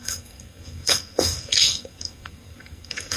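Close-miked chewing of a fried chicken wing, with a few short crunches spread through.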